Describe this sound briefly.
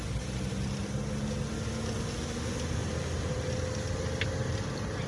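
Fiat Palio Weekend car driving at steady speed, heard from inside the cabin: a steady low engine hum and road noise with a held engine note.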